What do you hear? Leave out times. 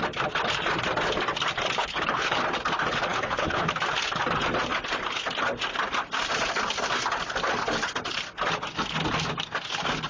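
Hailstorm: hailstones clattering down in a dense, continuous patter of hard impacts, heavy and unbroken throughout.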